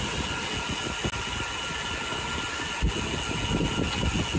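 Wind buffeting the microphone of a bicycle rider coasting fast downhill after a steep climb, with a faint steady hum underneath. There is a sharp bump about three seconds in.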